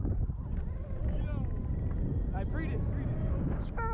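Heavy wind rumble on the microphone of an electric dirt bike riding along a path. Short shouted calls cut through it about a second in, again near three seconds, and at the end.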